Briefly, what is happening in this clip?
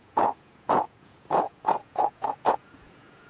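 Rubber squeaky dog toy squeezed again and again, about eight short squeaks coming quicker and quicker.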